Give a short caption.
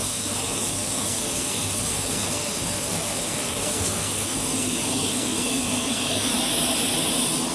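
Rawhide stick forming machine running, a steady mechanical rushing noise with no distinct rhythm, extruding strands of rawhide through its die.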